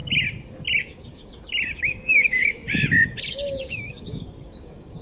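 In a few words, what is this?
bird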